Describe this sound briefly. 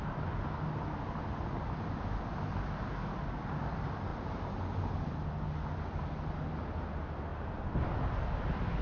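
City street traffic.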